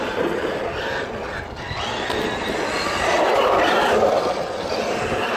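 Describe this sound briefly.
Traxxas MAXX RC monster truck's brushless electric motor and drivetrain whining as it launches and runs on concrete, the pitch rising and falling with the throttle in several swells, with tyre noise on the cement.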